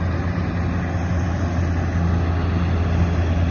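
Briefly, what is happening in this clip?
Kubota DC-105X rice combine harvester's diesel engine running steadily with a low hum as it cuts and threshes rice.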